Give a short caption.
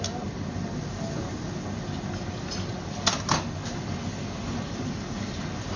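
Steady low background rumble with scattered sharp clinks and knocks of crockery and metal utensils during plating.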